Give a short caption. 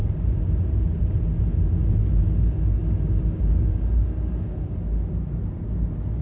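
Cabin noise of a car driving: a steady low rumble of engine and road noise.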